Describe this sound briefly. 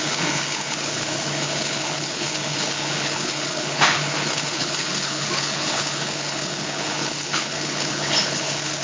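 MIG welding arc sizzling steadily, with a few sharp crackles over a low steady hum.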